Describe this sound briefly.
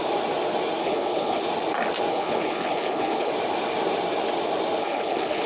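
Small brush scrubbing isopropyl alcohol over a soldered circuit board to clear flux: faint scratchy bristle sounds with a few light clicks over a steady hiss.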